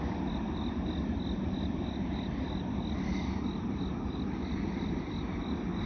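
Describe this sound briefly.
Steady low rumble of a freight train, led by CN SD75I and SD70M-2 diesel locomotives, moving away along the track.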